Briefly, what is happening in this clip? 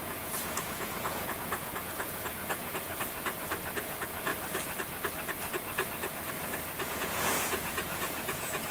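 Long-coated Welsh corgi panting quickly and steadily, faint, a sign of the dog feeling hot in its heavy coat.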